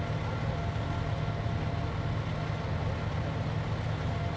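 Fire engine's diesel engine idling steadily: a low, even rumble with a faint steady whine above it.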